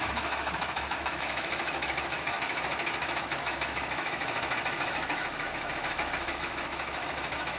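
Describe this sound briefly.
Small electric wool-spinning machines running steadily: a continuous motor hum with a fast, even rattle as the spindles turn and twist raw wool into yarn.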